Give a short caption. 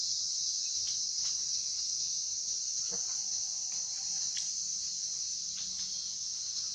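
Steady, high-pitched drone of an insect chorus, with a few faint clicks scattered through it.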